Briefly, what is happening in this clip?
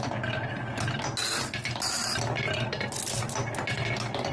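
Marbles rolling and clattering along the wooden tracks of a marble run: a dense, irregular stream of small clicks and knocks as they wind down a spiral and wavy carved wooden channels.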